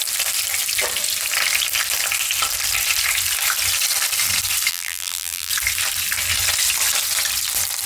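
Chopped garlic and green chillies sizzling in hot oil in a kadai, a steady hiss with many fine crackles, as the tempering (vaghar) for a curry fries.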